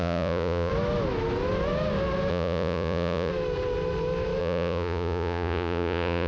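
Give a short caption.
FPV quadcopter's motors and propellers whining.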